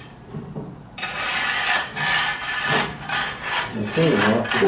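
Loud, rough scraping over the concrete shop floor, starting abruptly about a second in and going on in uneven strokes, as something heavy is moved into place.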